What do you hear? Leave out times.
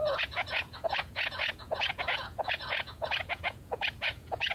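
Chukar partridge calling.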